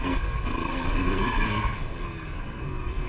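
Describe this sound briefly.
Motocross bike engine being ridden hard, revving up and dropping off again and again as the rider accelerates and backs off through the track's corners and straights.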